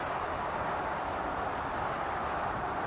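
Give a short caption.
Steady noise of motorway traffic: tyres and engines of passing lorries and cars.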